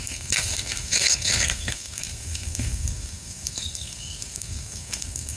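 Charcoal embers crackling and popping under skewered climbing perch, with a cluster of sharp crackles in the first two seconds and only a few after.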